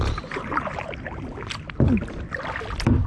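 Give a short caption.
Paddle strokes of a small boat on the sea: irregular splashes and sloshes of water against the paddle and hull.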